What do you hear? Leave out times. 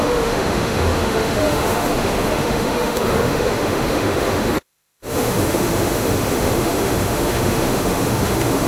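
Steady hiss of factory room noise from running machinery and ventilation.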